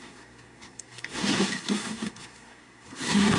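Rustling and rubbing of hands handling flat ribbon cables and pushing a connector into the open unit's circuit board. There are two bursts of handling noise: a softer one about a second in, and a louder, shorter one near the end.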